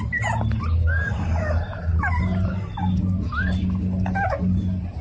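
Young puppies whimpering in short, high squeaks, about eight times, while one suckles from a milk bottle. A low steady hum runs underneath.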